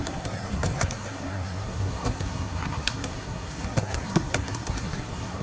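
Typing on a computer keyboard: irregular keystroke clicks, some in quick runs, over a low steady hum.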